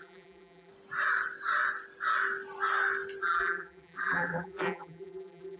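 A bird calling over and over, about seven calls spaced roughly half a second apart, then a single sharp click about four and a half seconds in.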